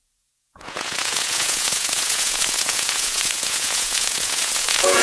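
Surface noise of a 1921 Regal shellac 78 rpm disc: steady hiss with dense crackle and scattered clicks, starting about half a second in after silence. Near the end, a dance orchestra strikes up a fox trot over the noise.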